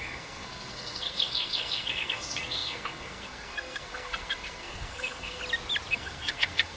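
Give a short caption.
Nine-week-old crested chickens peeping softly: many short high chirps.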